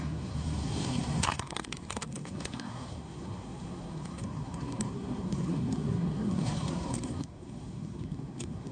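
Boiled quail eggshell crackling and clicking as it is cracked and peeled by hand, with a cluster of sharp clicks about one and a half seconds in. A steady low rumble runs underneath and drops a little near the end.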